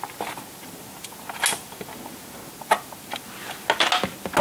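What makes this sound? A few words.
toy car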